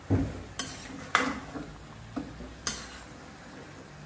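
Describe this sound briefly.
A metal spoon stirring chicken pieces in a frying pan, scraping and knocking against the pan in irregular strokes.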